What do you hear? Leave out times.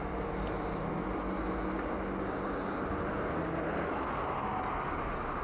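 Steady rumble of wind on an action camera's microphone and bicycle tyres rolling on asphalt while riding in street traffic, with car engines running close by.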